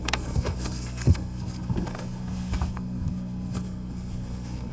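Steady low hum of the ship's machinery, with rustling and light knocks as paper notes and bedding are handled close by, and one dull thump about a second in.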